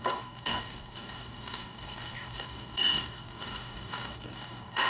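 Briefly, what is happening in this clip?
Ground turkey being mixed with a fork in a glass mixing bowl: soft stirring broken by about fifteen sharp, ringing clinks of the fork against the glass at irregular intervals.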